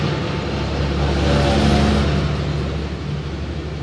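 Steady low background hum, swelling slightly about one and a half seconds in and easing off again.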